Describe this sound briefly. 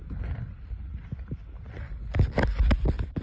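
Wind rumbling on a phone's microphone.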